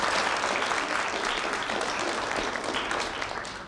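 Audience applauding, the clapping fading away near the end.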